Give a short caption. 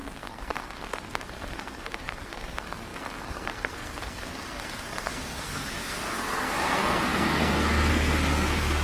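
Steady rain falling on wet pavement.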